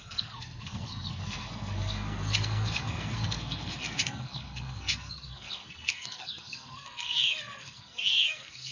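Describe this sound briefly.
Small birds chirping and twittering.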